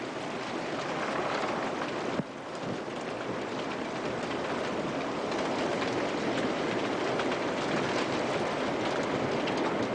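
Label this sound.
wind and rain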